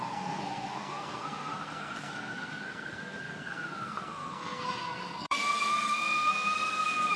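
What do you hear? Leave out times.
A distant siren rising and falling slowly.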